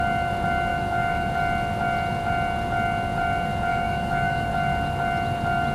Jianguo E. Rd., Taoyuan Dist. - train runs through
Next to the railroad track, Traffic sound, The train runs through, Zoom H2n Spatial
Guishan District, Taoyuan City, Taiwan, July 2017